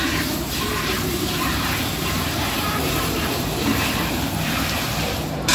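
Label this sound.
hand milking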